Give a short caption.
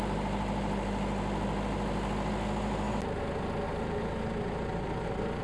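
John Deere tractor's diesel engine running steadily, heard from the cab.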